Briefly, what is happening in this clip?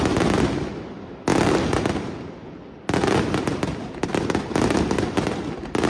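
Aerial fireworks display.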